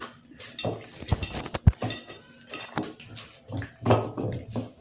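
Hands kneading stiff flour dough in a glazed terracotta bowl: irregular squishing and rubbing as the dough is pressed and folded, with two dull thumps against the bowl a little under two seconds in.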